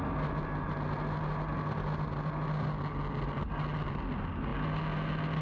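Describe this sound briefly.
Outboard engine of a racing tunnel-hull boat running hard at racing speed, mixed with the rush of water and spray along the hull.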